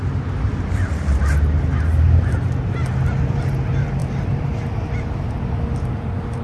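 Crows cawing, a run of short calls in the first half, over the low rumble of street traffic. A faint steady hum comes in about halfway through.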